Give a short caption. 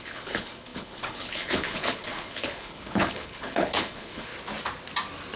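Boning knife seaming muscle off an elk hind quarter: faint, irregular small clicks and cutting sounds.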